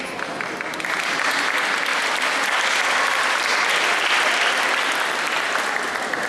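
Audience applauding: scattered claps at first, filling out into full, steady applause a little over half a second in, easing slightly near the end.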